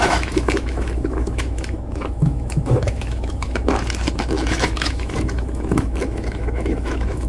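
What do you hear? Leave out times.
Rustling and crinkling of things being packed by hand into a handbag with an organizer insert.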